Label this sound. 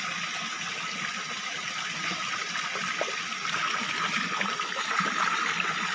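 stream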